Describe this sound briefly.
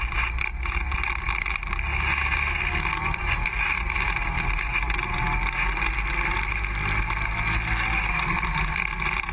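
ATV engine running steadily as the quad drives along a rough dirt trail, heard from a camera mounted on the machine itself, with scattered knocks and rattles from the bumps.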